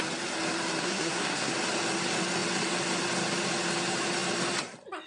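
Kenwood countertop blender running, grinding a thick green chilli and garlic chutney into a purée: a loud, steady whir with one constant hum. It switches off near the end.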